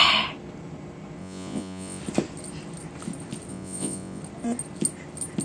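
A short breathy voice sound, then a string of faint, irregular light taps and rustles as a small toy is waved and swatted against a foam play mat.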